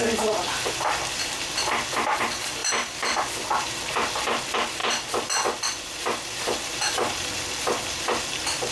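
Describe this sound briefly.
Vegetables sizzling in a frying pan while a utensil stirs them, clacking against the pan in runs of sharp knocks with pauses between.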